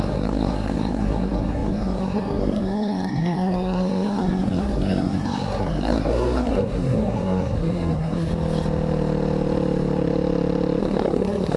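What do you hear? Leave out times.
Dirt bike engine running under way.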